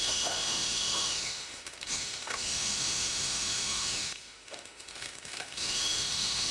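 Cordless electric ratchet spinning off the cylinder-head acorn nuts of a two-stroke dirt-bike engine, in three runs of about two seconds each. The motor whine rises as each run starts and drops away as it stops, and the third run is still going at the end.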